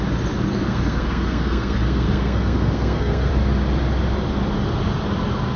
Apulo, Cundinamarca, Colombia - Apulo central park
Sound walk around the central park. Recorded the morning after the local feasts. Tense calm, asleep town. Recorded in motion with two mic capsules placed in a headphones set